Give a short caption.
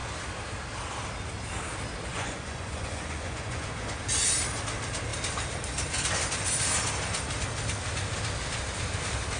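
Double-stack intermodal container cars rolling past on the rails with a steady rumble and wheels clicking over rail joints.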